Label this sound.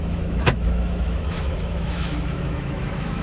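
truck engine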